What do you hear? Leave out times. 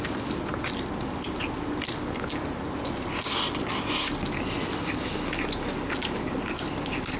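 Close-miked chewing and biting of a nasi ambeng rice platter, with many short crunchy clicks scattered throughout, over a steady low hum.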